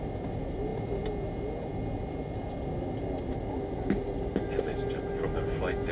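Cabin noise of a McDonnell Douglas MD-88 taxiing: a steady low rumble from its rear-mounted Pratt & Whitney JT8D engines at idle and the cabin air. A steady hum joins about halfway, and two sharp clicks come near the end.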